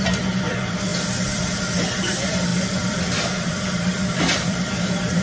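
A steady low mechanical hum, with a few faint light clicks over it.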